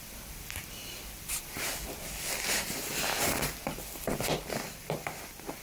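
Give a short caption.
Soft rustling of a cushion and clothing, with a few light taps and clicks as a cat treads onto a lap and settles.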